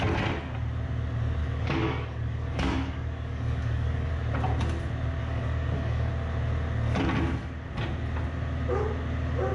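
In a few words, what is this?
excavator engine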